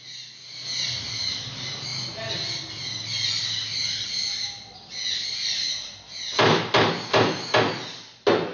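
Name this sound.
hammer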